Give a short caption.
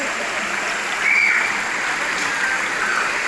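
Steady rushing of a shallow river flowing over rocks.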